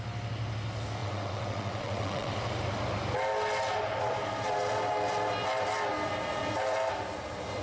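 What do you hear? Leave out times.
Steam locomotive's whistle blowing two long blasts, each a chord of several tones.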